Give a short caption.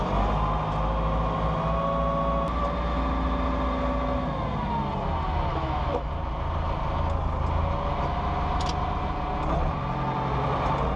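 County tractor's diesel engine running under load while ploughing, heard from inside the cab.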